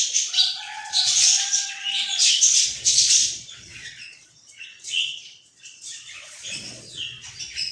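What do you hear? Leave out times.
A group of Fischer's lovebirds chattering with rapid, shrill chirps and squeaks that come in bursts one after another, with barely a pause.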